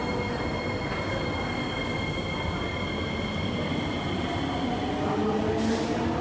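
Kawasaki C151A electric multiple unit train running, with steady high-pitched tones that fade out past the middle and a low whine that rises in pitch near the end as the train picks up speed.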